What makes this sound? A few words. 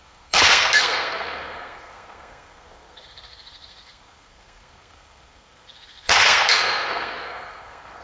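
air pistol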